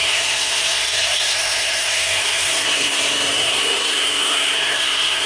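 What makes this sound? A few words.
angle grinder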